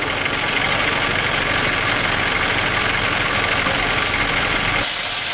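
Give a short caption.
Engine of a double-decker bus idling steadily, heard close to its rear engine bay.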